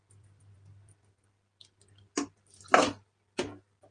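A steel spoon serves soft, mushy cooked khichdi from a pressure cooker onto a steel plate: three short squishy knocks, the middle one loudest, after a quiet stretch with a faint low hum.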